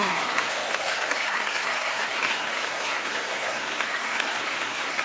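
An audience applauding steadily, with a short falling voice at the very start.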